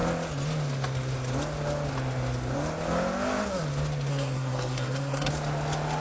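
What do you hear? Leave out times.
Peugeot 305 GTX's four-cylinder petrol engine driven hard, heard from inside the cabin. The revs climb and drop again and again, with several sudden falls in pitch.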